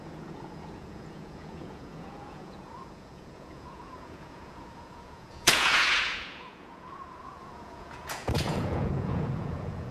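A single .22 LR shot from an SMLE Lee-Enfield No. 1 Mk III rifle about five and a half seconds in: a sharp crack with a short echoing tail under the firing point's roof. About three seconds later come two quick clicks and a longer rattling noise.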